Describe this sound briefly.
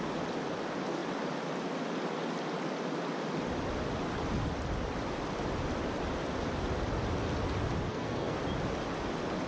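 River water rushing steadily over rocks in a shallow riffle, with a low rumble that comes and goes.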